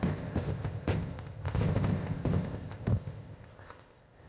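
Fireworks display: a rapid run of aerial shell bursts, sharp bangs with echoing tails roughly every half second, thinning out and quieter near the end.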